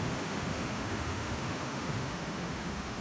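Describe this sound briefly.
Small waterfalls and cascades of white water rushing over mossy rocks, a steady full rush that holds even throughout.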